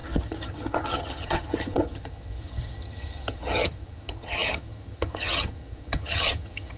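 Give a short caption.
Hands handling a cardboard trading-card box and its wrapped packs: rubbing, rustling and crinkling of wrappers and cardboard, with many sharp taps and clicks as packs are pulled out and set down.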